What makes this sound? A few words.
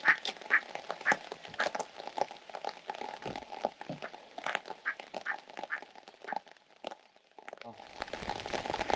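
duck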